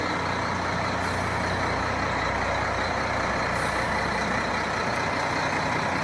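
Fire truck driving slowly past, its engine running with a steady, even noise.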